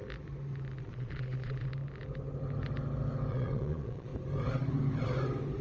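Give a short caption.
4x4 SUV engine running under load while driving over sand dunes, its pitch rising and falling with the throttle over a low rumble. Short knocks and rattles come from the bumpy ride.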